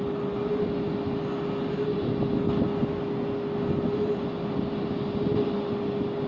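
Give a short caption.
Railway platform ambience: a steady electric hum at one unchanging pitch over a low rumble.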